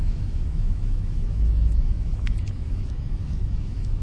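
A low, steady rumble, with a faint click about two and a half seconds in.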